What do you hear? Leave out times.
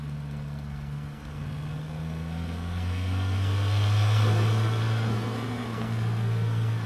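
Turbocharged Scion FR-S (Toyota 86) with an HKS turbo kit, its 2.0-litre flat-four engine running steadily at cruising speed as it follows close behind.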